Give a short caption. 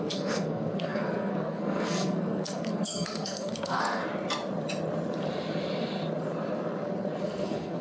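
Close-miked eating sounds: chewing and wet mouth sounds, with a few light clicks of chopsticks and spoon, over a steady low background noise.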